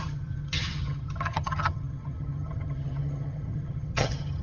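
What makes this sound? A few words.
air rifle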